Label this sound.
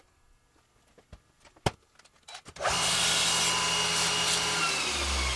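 TIG welder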